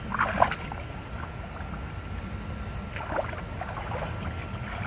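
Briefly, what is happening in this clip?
Wading and groping by hand in shallow muddy paddy water: scattered short splashes and sloshes.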